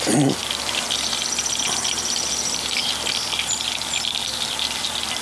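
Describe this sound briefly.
Melted butter sizzling in a small pot on a hot portable burner, a steady fine crackle.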